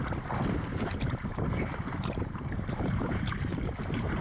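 Wind rumbling on the microphone over water slapping against a sea kayak's hull, with a few short knocks.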